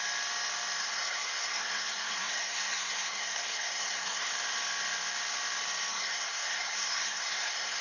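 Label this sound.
disc sander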